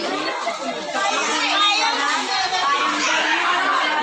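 Many children's voices talking and calling out at once, an unbroken overlapping chatter.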